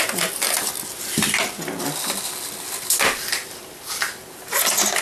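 Plastic clicks and clatter from an apple peeler-corer-slicer gadget as its parts and the sliced apple are pulled off it. There is a sharp knock a little past two and a half seconds in, and another burst of rattling near the end.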